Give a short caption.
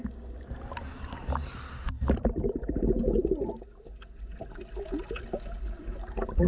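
Underwater sound of a diver's breathing bubbles.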